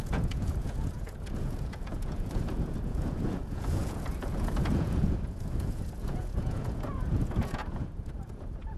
heavy wind knocking around a pair of sleighs. recorder stuck between them. gusts of wind and crackle of ice shards. (sony d50)
Pec pod Sněžkou, Czechia